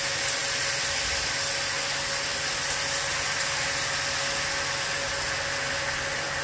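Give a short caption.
Salmon fillets sizzling in a hot frying pan as a honey and lemon sauce is poured in and scraped from a bowl with a silicone spatula: a steady hiss, with a thin steady hum beneath it.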